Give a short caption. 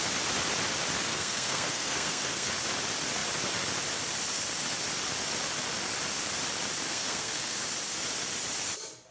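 Pressure cooker whistling: steam forcing up the weight on the lid vent in a loud, steady hiss.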